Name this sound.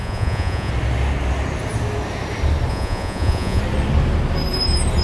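traffic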